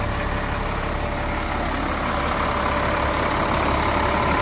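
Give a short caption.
The Caterpillar diesel engine of a 2000 Chevrolet C6500 truck idling steadily just after a start.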